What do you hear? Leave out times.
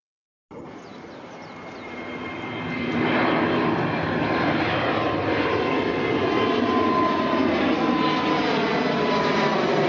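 Airbus A320-family twin jet heard from inside its cabin.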